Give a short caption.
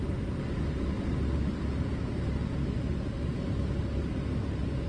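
Single-engine light aircraft's engine and propeller droning in the cockpit on the descent to the runway.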